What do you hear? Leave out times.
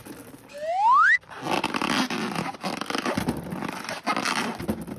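Slime and balloon rubber being squeezed and worked by hand: a dense crunchy, crackly squishing full of small clicks.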